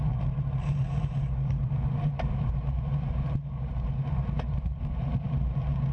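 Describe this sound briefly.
Steady rush of wind and road noise on a camera riding on a racing bicycle at speed, loudest and deepest at the low end.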